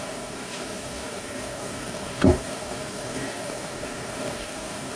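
Hot oil bubbling steadily in a wok as black-sesame rice-flour cake batter deep-fries on a wire mold. A single sharp knock about halfway through.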